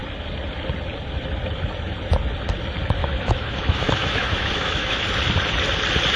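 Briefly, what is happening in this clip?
A small cascade of spring water splashing steadily over stones into a shallow pool.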